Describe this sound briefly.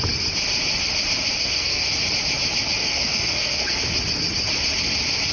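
A steady, high-pitched chorus of insects shrilling without a break, starting just after a moment of silence.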